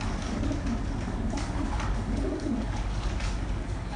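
Racing pigeon cooing: two low, rolling coos, one in the first second and another a little past the middle, with a few faint clicks from handling.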